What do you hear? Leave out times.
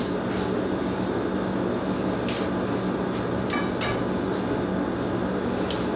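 Scattered clicks and metallic clinks as a knife and kitchen shears work at the plastic piece in a raw turkey's legs on a platter.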